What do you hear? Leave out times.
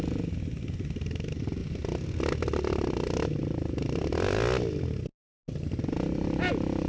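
Kawasaki KLX 150's single-cylinder four-stroke engine running under a rider on rough, muddy trail, heard close up.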